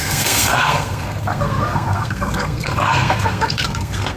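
A dog crunching dry kibble off a concrete floor, in scattered sharp clicks, with a few short calls about half a second in and again about three seconds in.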